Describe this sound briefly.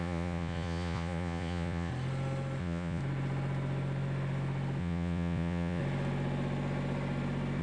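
GEHL 1620 mini skid steer loader's Isuzu diesel engine running steadily at a constant speed.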